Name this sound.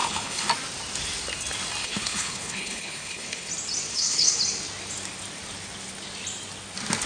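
nature ambience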